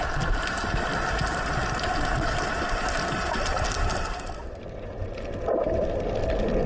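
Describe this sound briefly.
Underwater sound picked up by a camera below the surface.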